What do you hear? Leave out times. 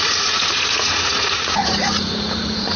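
Sliced onions, green chillies and garlic going into hot oil in a steel kadhai.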